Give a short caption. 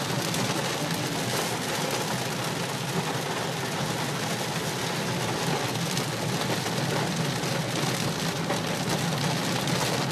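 Heavy rain and hail pelting a car's roof and windshield, heard inside the cabin: a dense hiss of water with many sharp hits, over a steady low road hum.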